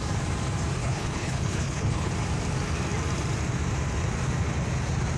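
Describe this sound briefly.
Passenger boat's engine running steadily, a loud, even low drone.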